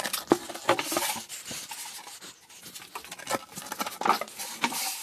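Worktop panels being handled and set down onto a wooden workbench frame: irregular wooden knocks, scrapes and clatter, with a sharp knock a little under half a second in.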